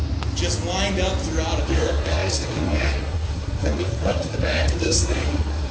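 A man's voice announcing the race field over a speedway public-address system, with a steady low rumble underneath.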